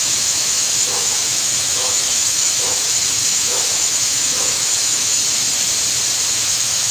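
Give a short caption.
Steady high-pitched drone of a tropical insect chorus.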